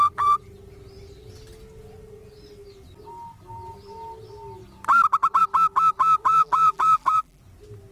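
Zebra dove (perkutut) calling. A fast run of loud, clipped staccato notes, about six a second, ends about half a second in. A second run of about a dozen notes comes just past halfway and lasts about two seconds. Faint drawn-out lower tones continue between the runs.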